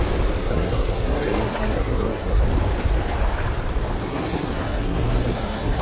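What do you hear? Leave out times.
Wind buffeting the microphone over the wash of the sea against shoreline rocks.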